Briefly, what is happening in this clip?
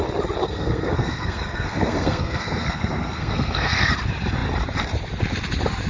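Traxxas X-Maxx electric RC monster truck on a 6S battery driving over dirt.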